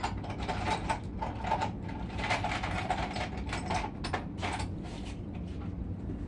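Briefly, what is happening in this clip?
Household items being rummaged through on a storage shelf.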